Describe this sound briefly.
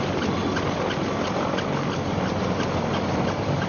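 CH-53E Super Stallion heavy-lift helicopter running on the ground, its turbine engines and turning rotor making a loud, steady din.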